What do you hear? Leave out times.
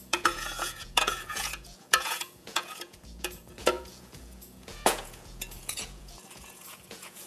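Metal spoon stirring and tossing a wild rice salad in a glass mixing bowl, with irregular scrapes and clinks of the spoon against the glass.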